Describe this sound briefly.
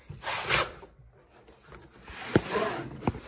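Cardboard box being pulled open by hand and a blow-molded plastic socket case slid out and handled: rustling, scraping cardboard with scattered knocks and clicks.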